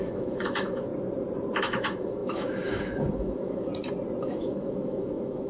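Computer keyboard and mouse clicks: a few scattered keystrokes, with a quick run of three about two seconds in, as a new test frequency is typed in. A faint steady low hum lies underneath.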